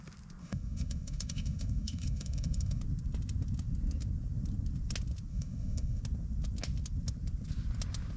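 Campfire burning: a steady low rumble of flames with scattered sharp crackles and pops of burning wood, two of them louder. The rumble starts about half a second in and fades just before the end.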